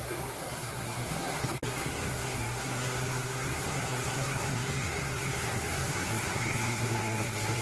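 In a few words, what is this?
outboard motor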